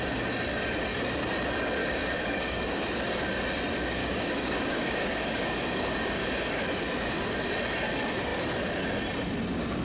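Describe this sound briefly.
Freight cars rolling past close by: a steady loud rumble and clatter of steel wheels on rail.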